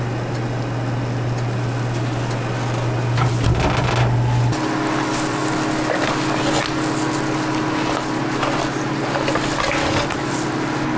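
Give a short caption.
A metal oven tray knocking and scraping as pizza waffles are slid off it into paper boxes.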